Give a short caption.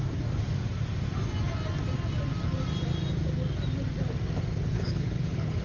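Heavy rush-hour street traffic, mostly motor scooters and cars, a steady engine and tyre rumble with short horn toots now and then.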